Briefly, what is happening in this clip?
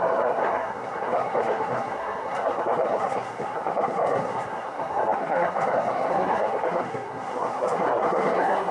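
Running noise of an E233-3000 series electric commuter train heard from inside its double-deck Green car: a steady, fluctuating rumble of wheels on rails at speed, with now and then a faint click from the track.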